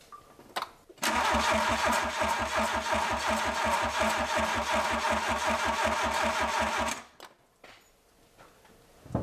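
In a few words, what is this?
car engine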